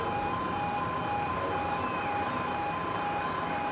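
Railway level crossing alarm sounding: two tones alternating evenly, a few changes a second, over a faint rumble from the approaching train.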